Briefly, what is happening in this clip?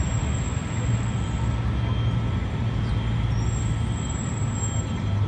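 Steady low rumble of outdoor city ambience, made up mostly of distant road traffic.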